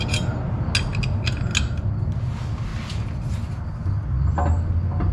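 Metal clicks and clinks of an Allen key with a wrench over it as a cheater bar, reefed on to tighten the Allen bolts of a steering box adapter plate. The clicks come in short bunches, over a steady low hum.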